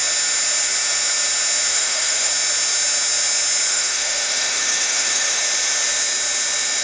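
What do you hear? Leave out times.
Craft embossing heat gun running steadily, its fan motor giving a constant whine over a blowing hiss as it melts embossing powder on a paper flower.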